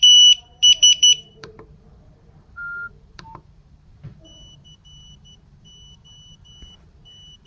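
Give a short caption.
Nokia 6310 mobile phone playing its built-in monophonic ringtones: short, high, single-pitched beeps in quick rhythmic groups.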